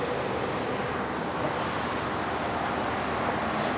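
2008 Chevy Cobalt engine idling steadily, heard as an even, unchanging running noise.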